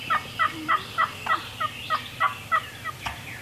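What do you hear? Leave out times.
Wild turkeys calling in runs of short, evenly spaced notes, with gobbling.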